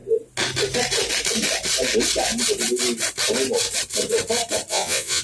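Hand saw cutting into the edge of a car cabin air filter to trim it to size, with rapid, even back-and-forth strokes starting about half a second in.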